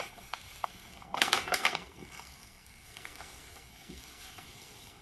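Crinkling and crackling of the protective paper being peeled back from an adhesive diamond painting canvas: a few light crackles, then a louder cluster about one and a half seconds in.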